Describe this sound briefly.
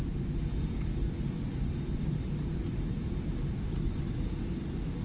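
Steady low rumble inside an Airbus A320-200's cabin as it taxis, from the engines at low power and the wheels rolling, with a faint high whine held throughout.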